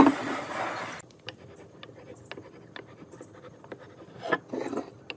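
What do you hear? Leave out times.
Hand tools knocking and scraping on wooden boards while marking out: scattered short knocks and clicks.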